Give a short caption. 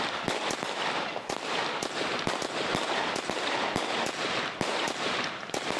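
Vulcan Bad Boys 16-shot firework cakes firing, a dense crackle of many sharp pops as the shots launch and burst.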